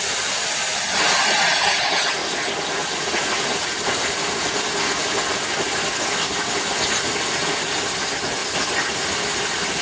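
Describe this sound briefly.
Vevor Cut 50P plasma cutter at 40 amps cutting through 3/8-inch steel angle.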